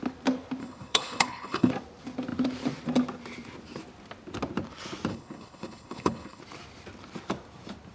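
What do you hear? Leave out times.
Plastic engine air-intake duct being handled and pushed into place on its connection: irregular clicks, knocks and plastic-on-rubber rubbing.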